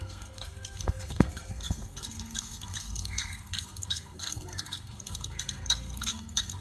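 Chopped onion and garlic frying in oil in a tiny clay pot, a fast irregular crackle, while a small metal spoon stirs them, clicking against the clay now and then.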